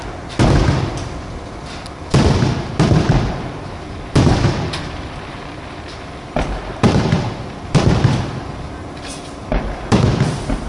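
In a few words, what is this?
fireworks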